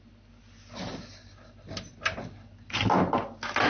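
Handling and movement noise: a few scattered rustles and sharp clicks or knocks, the loudest cluster near the end.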